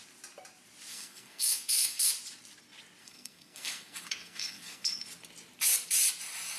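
Aerosol can of brake parts cleaner spraying in short hissing bursts: three quick ones about one and a half seconds in and a longer spray near the end.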